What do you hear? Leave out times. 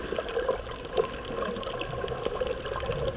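Underwater sound picked up by an action camera held below the surface: a steady, muffled wash of water scattered with many small clicks, and a few soft low swells.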